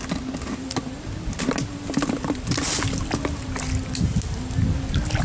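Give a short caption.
Close handling noises of a plastic bucket and its lid as a caught eel is put away.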